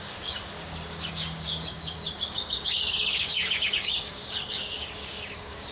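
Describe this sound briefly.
Small songbirds singing and calling.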